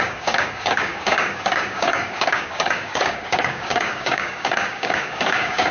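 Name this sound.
scrubbing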